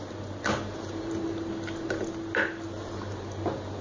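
Hand rubbing turmeric into raw king fish steaks on a ceramic plate: soft, faint squishing with two sharp clinks against the plate, about a second and two and a half seconds in, the second ringing briefly.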